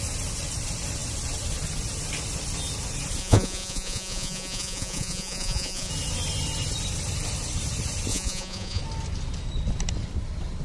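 Steady rumble and hiss of passing road traffic, with one sharp knock about three and a half seconds in.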